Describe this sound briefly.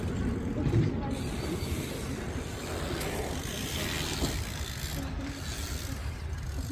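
Absima Sherpa RC crawler's electric motor and gearbox running as it drives over gravel and grass.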